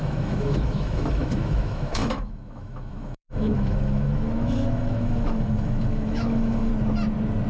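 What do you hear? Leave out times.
Diesel tractor engine running steadily.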